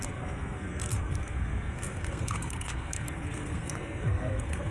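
Plastic Mini Brands capsule balls being handled and twisted open, with scattered small clicks and crackles of plastic, over a steady low rumble inside a car.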